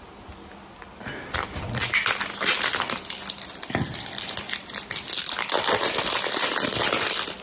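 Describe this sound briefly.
Crinkling and tearing as a plastic Mini Brands capsule ball is peeled open by hand, its seal and wrapping rustling in irregular bursts with short pauses between them.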